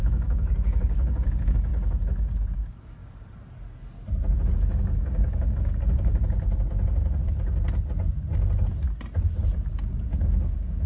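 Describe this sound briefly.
Vehicle driving on a rough dirt trail, heard from inside the cabin.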